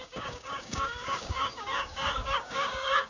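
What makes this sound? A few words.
chicken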